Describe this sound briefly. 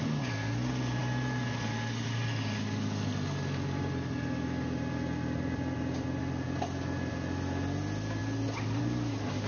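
Jeep Wrangler TJ engine running steadily at low trail speed, heard from inside the cab. Its drone rises and dips a few times as the throttle changes.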